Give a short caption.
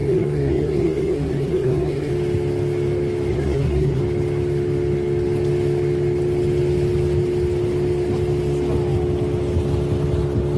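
Motor boat's engine running steadily at one even pitch while cruising, with wind on the microphone.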